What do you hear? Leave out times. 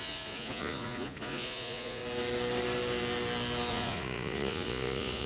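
Dirt bike engines running on a motocross track, their pitch rising and falling as the throttle is worked.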